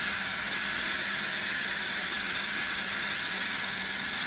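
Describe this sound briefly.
Nitro glow engine and whirring rotor of an RJX Extreme 50 radio-controlled helicopter, running on its break-in. The engine runs at a steady pitch while the helicopter hovers low.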